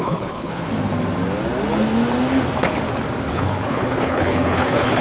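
A car engine rising in pitch as it accelerates, broken by a sharp click just under three seconds in. After the click, the Nissan GT-R's twin-turbo V6 idles with a steady note.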